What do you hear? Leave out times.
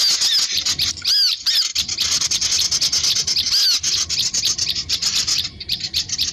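Bird-lure recording of many small birds chirping and calling together: a dense, high-pitched chatter of short notes that rise and fall, with only brief breaks.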